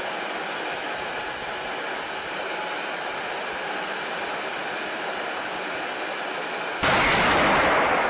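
Homemade turbojet engine running with a steady high-pitched whine over a rushing noise. About six and a half seconds in it suddenly grows louder and fuller, with a low rumble added.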